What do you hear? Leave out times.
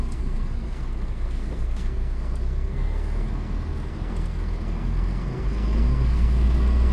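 Inside a moving MAZ-103 city bus.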